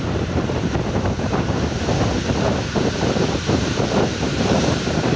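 Wind buffeting the microphone of a phone held out of a moving bus window, a loud, fluttering rush, with the bus's road and engine rumble underneath.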